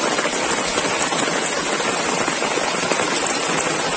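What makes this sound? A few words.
running water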